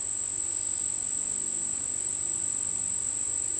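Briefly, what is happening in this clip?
Calling insects making a steady, high-pitched, unbroken buzz, with a faint low hum underneath.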